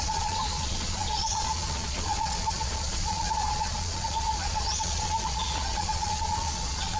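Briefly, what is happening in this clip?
A steady, slightly wavering high hum from the surrounding wildlife.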